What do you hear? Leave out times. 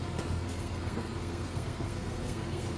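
Mitsubishi Fuso bus engine idling steadily with a low hum, heard from inside the passenger cabin while the bus stands at a stop.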